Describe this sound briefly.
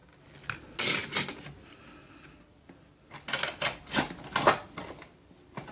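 A small metal blade scraping and prying at hot-melt glue holding a circuit board and connector inside a plastic speaker housing, in short scratchy bursts with gaps between, and small clicks and knocks of metal tools.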